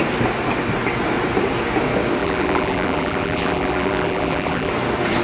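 Steady mechanical hum of the aquarium room's running equipment, with a few faint clicks from a plastic bulkhead fitting being screwed in by hand.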